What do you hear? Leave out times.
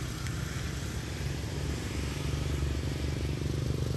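DD51 diesel-hydraulic locomotive approaching at the head of a ballast train.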